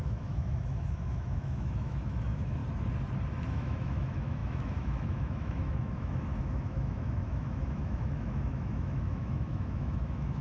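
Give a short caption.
Shanghai maglev train running at high speed, heard inside the passenger cabin: a loud, steady low rumble of air and car body noise with a faint steady whine above it.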